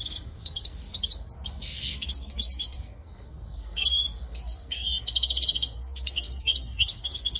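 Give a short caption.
Caged wild-caught European goldfinch singing.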